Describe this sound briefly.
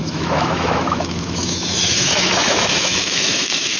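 A beef burger patty sizzling and crackling in an oiled pan, with a knife chopping an onion on a wooden board in quick runs of taps.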